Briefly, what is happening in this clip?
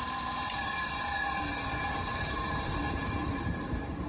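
Nihon Chorioki MX40 high-speed mixer running empty, its motor and blade giving a steady whine.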